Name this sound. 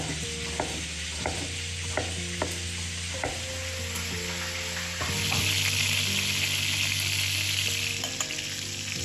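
frying pan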